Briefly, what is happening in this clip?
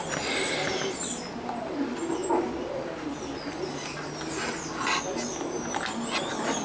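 Small birds chirping repeatedly in the background, with scattered sharp clicks and taps as a circuit board is handled and soldered on the bench.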